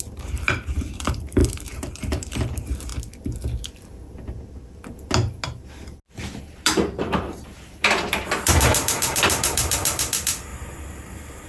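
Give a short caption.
Scattered light clicks and knocks of things being handled in a kitchen.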